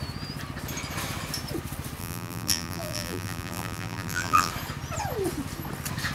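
Shiba Inu whimpering faintly: three or four short whines spaced a couple of seconds apart, each sliding down in pitch.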